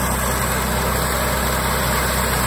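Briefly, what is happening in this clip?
Nanning TAGRM 4LZ-1.0A small crawler wheat harvester's engine and threshing machinery running steadily at an even pitch as it cuts standing wheat.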